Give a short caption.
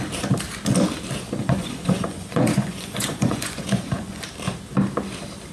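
Someone eating Thin Mints cereal in milk.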